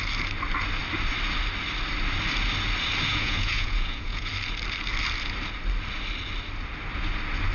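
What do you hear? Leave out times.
Snowboard sliding through powder snow: a continuous hiss that swells and fades several times, over a low rumble of wind on the camera microphone. A few sharp thumps break in.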